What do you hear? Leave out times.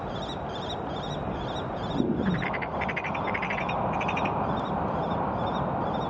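Female common kestrel calling.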